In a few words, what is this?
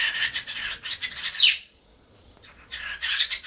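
cockatiel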